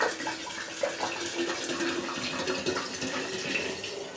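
Bourbon pouring from a glass bottle through a plastic funnel into a half-gallon glass mason jar of pecans, a steady run of liquid that tails off near the end as the bottle empties.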